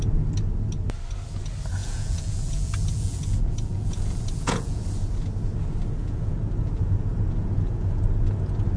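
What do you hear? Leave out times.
Honda Odyssey Hybrid minivan driving, heard from inside the cabin: a steady low road and tyre rumble.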